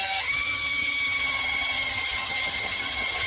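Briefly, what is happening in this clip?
Light clicks and knocks of bamboo pieces being handled.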